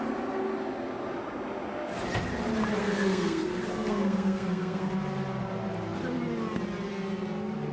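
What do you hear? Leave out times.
IndyCar racing cars' twin-turbo V6 engines running at speed on an oval, their pitch falling as cars pass.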